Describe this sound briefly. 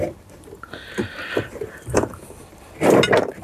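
Aftermarket amplifier wiring harness being pulled up behind a car dashboard: irregular rustling of cables and clicking and clattering of plastic connectors against the dash panels.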